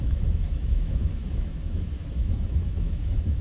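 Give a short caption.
A car driving, with a steady low rumble of road and engine noise.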